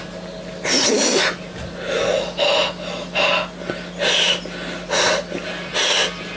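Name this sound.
breathing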